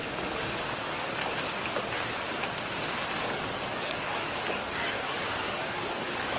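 Steady rushing and splashing of river water against the hull of a moving river-cruise boat.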